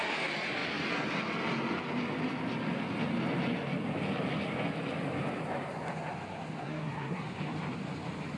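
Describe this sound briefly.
Tomahawk cruise missile launched from the ship.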